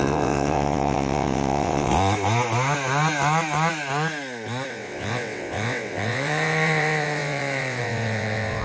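Two-stroke chainsaw, freshly repaired and fitted with a new chain. It runs at full speed, then is revved up and down rapidly, about twice a second. It then dips and holds steady in a log cut, its pitch slowly sinking under load.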